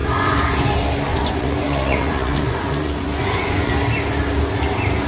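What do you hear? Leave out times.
A small flock of budgerigars chirping and chattering in short, scattered calls over a steady low background hum.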